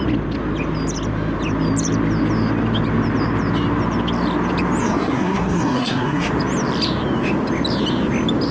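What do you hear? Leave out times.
Common starling singing.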